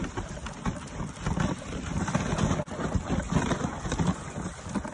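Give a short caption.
A dog sled moving over snow: rough, rumbling noise of the runners with wind buffeting the microphone.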